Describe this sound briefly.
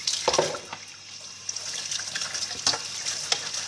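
Washing up at a kitchen sink: tap water running and splashing, with dishes and utensils clinking against each other and the basin.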